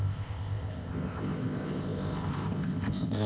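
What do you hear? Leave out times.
Rally cars on a night special stage.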